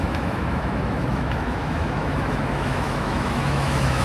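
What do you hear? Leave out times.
A motor vehicle passing on the road.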